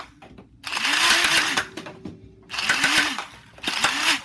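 Custom electric Nerf Rival blaster, built from Zeus flywheels and a Rapidstrike pusher, firing short full-auto bursts: the end of one burst, then three more, each a motor whine that rises and falls as the flywheels spin up, the pusher feeds balls through, and the braking stops the wheels between bursts.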